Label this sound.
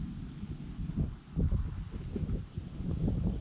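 wind noise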